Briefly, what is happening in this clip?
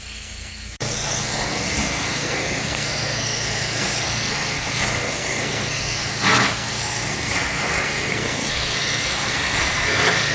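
Carpet-cleaning extraction wand's vacuum hissing as it is pulled over carpet in repeated dry strokes, suction only to draw out moisture.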